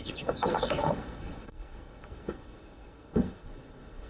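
Bonnet release lever of a Skoda Fabia Mk1 pulled, giving a few short plastic clicks and a clunk in the first second as the bonnet catch lets go. Two faint knocks follow later.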